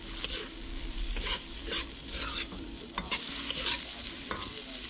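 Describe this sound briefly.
Chopped tomatoes sizzling as they fry in a wok, stirred with a metal spoon that clinks and scrapes against the pan many times.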